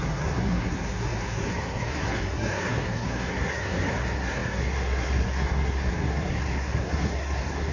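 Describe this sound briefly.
Bus engine running steadily with the rumble and hiss of tyres on a rough gravel road, heard from on board.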